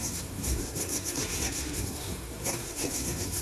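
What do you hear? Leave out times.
Green Crayola colored pencil shading on drawing paper in many short, repeated strokes, a faint scratchy rubbing.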